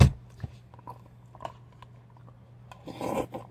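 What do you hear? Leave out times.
Handling noise from fingers tapping and rubbing on the recording phone close to its microphone: scattered clicks and scratches.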